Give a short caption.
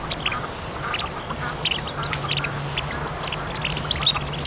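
Hooded merganser ducklings peeping.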